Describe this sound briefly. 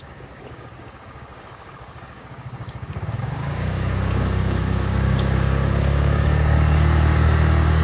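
Chinese 150cc motor scooter's engine under way at low speed.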